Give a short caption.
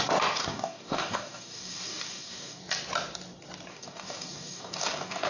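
Membrane keypad of an Electrolux MTD30 microwave being peeled by hand off the adhesive on its plastic front panel, which takes a lot of force. The plastic film crackles and snaps irregularly as it comes away.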